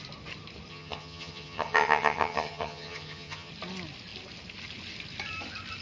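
Chicken clucking: a loud, quick run of clucks about two seconds in, then a few softer calls.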